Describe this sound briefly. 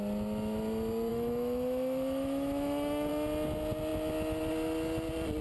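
Sport motorcycle's inline-four engine under way, heard from the bike itself. Its note climbs and sags through the bends, with a few sudden drops in pitch as it shifts up, over a steady rush of wind on the microphone.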